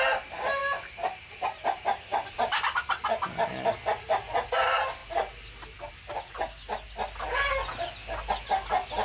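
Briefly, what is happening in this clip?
A flock of bantam chickens clucking and calling continuously: a steady string of short calls broken by several louder, longer calls.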